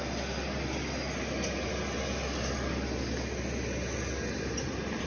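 Steady aircraft noise on an airport apron: a constant low rumble with a hiss over it.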